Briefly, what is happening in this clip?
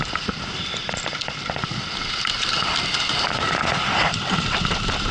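Boat motor running steadily with a thin whine.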